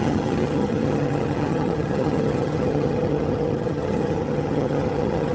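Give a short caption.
A Victorian Railways T-class diesel-electric locomotive running under way, heard from alongside its cab.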